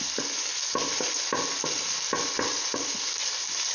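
Chopped onion and green chilli sizzling in hot oil in a pan as they are sautéed toward browning. A wooden spatula stirring them knocks against the pan in repeated short clacks over a steady hiss.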